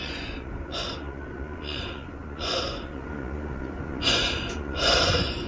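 Short gasping breaths from a person with a head cold, about six of them, growing louder toward the end: the catching inhalations that build up to a sneeze.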